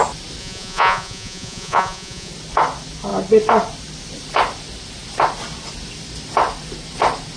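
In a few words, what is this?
frying food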